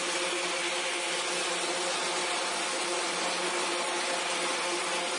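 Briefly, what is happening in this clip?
Twin jet engines of an F/A-18 fighter running at low power as it taxis.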